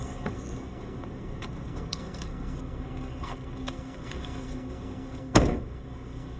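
Car engine idling with a steady low hum and a few small clicks and rustles, then a car door shuts with one loud thud about five seconds in.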